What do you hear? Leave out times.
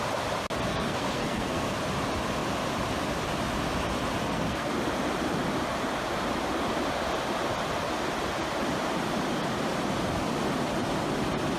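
Ocean surf breaking on a sandy beach: a steady, even wash of noise.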